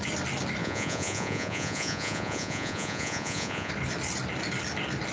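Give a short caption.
Steady background hiss with faint irregular ticking over it.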